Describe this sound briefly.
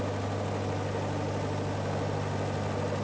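Motor-driven fan of a Coanda disk aircraft running at speed with a loud rush of air over a steady hum.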